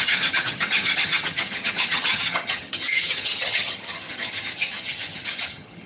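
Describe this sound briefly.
Hand file rasping in rapid back-and-forth strokes over the freshly sawn cut edges of a metal cable tray, deburring them.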